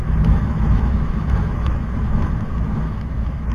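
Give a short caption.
Steady low rumble of a vehicle on the move, road and wind noise with no distinct events.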